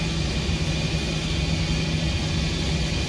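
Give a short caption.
Steady low machine hum.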